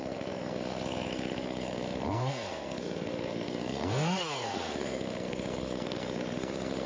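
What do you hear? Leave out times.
Stihl chainsaw running while branches are cut from a Sitka spruce.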